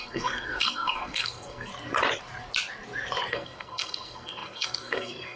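Close-miked wet eating sounds of a person chewing grilled milkfish: a run of sharp lip smacks and mouth clicks, several a second.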